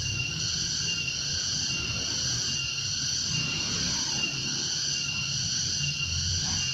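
A steady, unbroken chorus of insects chirping, such as crickets.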